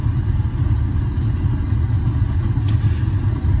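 Low, steady rumble of a car idling, heard from inside the cabin.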